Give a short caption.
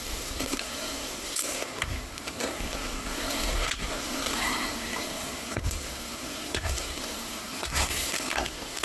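A small axe splitting short lengths of firewood into kindling.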